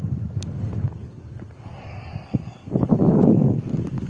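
Handling noise from a body-worn camera as the wearer moves: scattered knocks and rustling over a low rumble, with a louder rushing noise on the microphone about three seconds in.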